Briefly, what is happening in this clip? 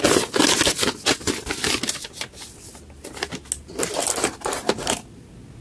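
Packaging being handled and opened: scattered clicks and rustles.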